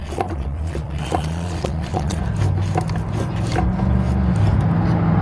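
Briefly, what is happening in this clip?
Oil filter wrench being worked on a spin-on oil filter under a pickup, making scattered light clicks and scrapes as the filter is loosened.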